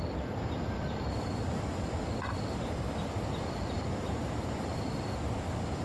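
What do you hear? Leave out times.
Insects chirping.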